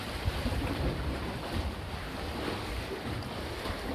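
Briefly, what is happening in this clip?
Lake water lapping and sloshing against sandstone sea-cave walls, with wind rumbling on the microphone.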